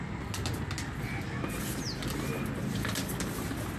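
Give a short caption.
Hard plastic wheels of a toddler's ride-on toy rolling over brick pavers, a low steady rumble with a few clicks. A bird gives several short, high, falling chirps.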